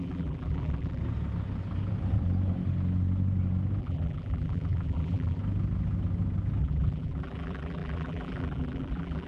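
Car engine idling with a steady low hum. About seven and a half seconds in, a higher, hissier sound joins it for about three seconds.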